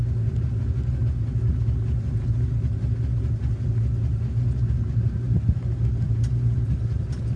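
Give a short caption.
Motorboat engine running steadily while the boat is under way, a low even drone.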